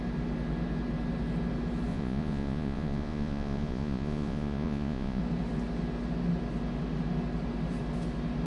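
Steady low electrical-equipment hum with a faint high whine above it, unchanging throughout.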